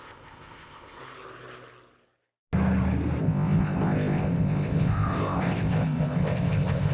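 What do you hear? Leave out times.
A de Havilland Mosquito flying past on its two Rolls-Royce Merlin V12 engines: a many-toned propeller-engine drone whose pitch slides down as the aircraft passes.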